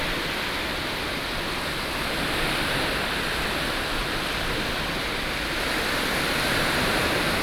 新月沙灣, Zhubei City - High tide time
Beach, Waves, High tide time, Binaural recordings, Sony PCM D100+ Soundman OKM II
21 September, ~10:00